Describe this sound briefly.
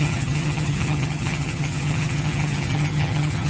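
Sawmill band saw running steadily, a continuous low machine hum.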